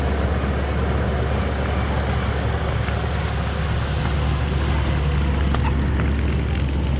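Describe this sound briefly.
A Supermarine Spitfire Mk IXe's Rolls-Royce Merlin V12 engine and propeller, running loud and steady at high power on the takeoff roll.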